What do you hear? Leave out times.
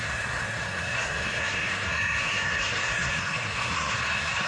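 Airliner jet engines running with a steady rush and a high whine.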